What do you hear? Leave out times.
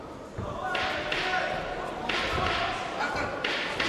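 Boxing bout in a large hall.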